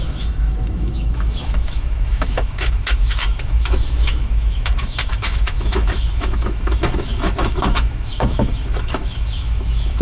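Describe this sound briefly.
Scattered clicks and knocks of a socket wrench and wires being worked on a DC fuse block's screw terminals, over a steady low hum.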